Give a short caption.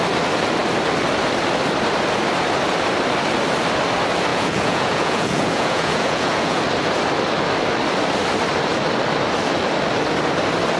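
Wind rushing over the camera's microphone on a moving motorcycle. Beneath it the engine is faintly heard, its pitch rising and falling a little through the bends.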